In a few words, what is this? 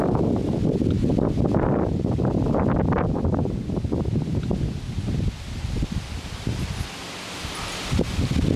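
wind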